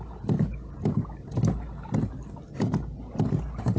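Irregular knocks and thuds on a plastic fishing kayak, a dozen or so in quick uneven succession, each with a sharp click on top, over a low steady rumble.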